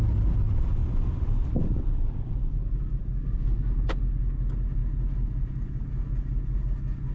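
A truck driving on a dirt road, heard from inside the cab as a steady low rumble of engine and tyres. There is a brief knock about one and a half seconds in and a sharp click about four seconds in.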